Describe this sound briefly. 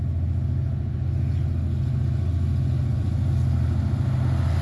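Diesel-electric locomotives of a coal train, Aurizon 2300 class with 2347D leading, approaching and drawing alongside. A steady low engine drone grows louder.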